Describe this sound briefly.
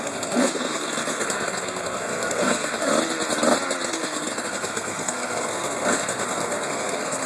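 Suzuki RGV250's two-stroke V-twin running just after a cold start.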